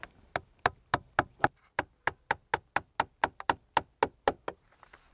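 Hammer driving small nails to fix metal flashing against a skylight frame: an even run of quick strikes, about four a second, then a short pause and a couple more blows near the end.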